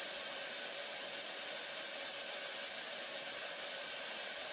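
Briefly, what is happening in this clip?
Steady hiss with a high whistle running through it, typical of pressurised gas flowing through a valve or fill line as the rocket's tank is filled for a cold flow test.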